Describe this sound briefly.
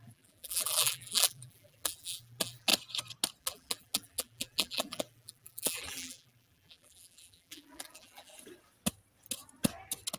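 Dry leaves and ash crackling and crunching as leaf-wrapped dough balls are handled and turned with a stick on a smouldering dung-cake fire: many irregular small clicks, with a few louder rustles.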